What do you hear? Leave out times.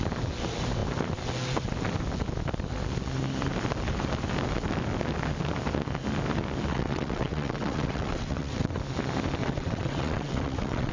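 Mikrokopter multicopter's electric motors and propellers running in flight, a low hum that wavers in pitch, under heavy wind buffeting on the onboard GoPro microphone.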